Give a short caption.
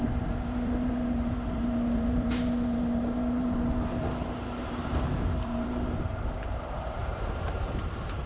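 Diesel engine of a Miller Industries Vulcan heavy rotator tow truck running steadily with a deep rumble.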